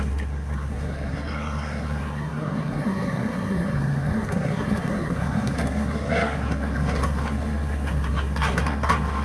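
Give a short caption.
New Holland Kobelco 50.2 mini excavator's diesel engine running steadily as its bucket digs into and shifts a heap of split firewood.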